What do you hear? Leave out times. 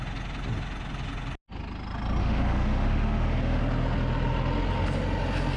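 Diesel engine of a Thaco Forland truck loaded with acacia logs, labouring steadily in low gear as it crawls up a steep dirt track.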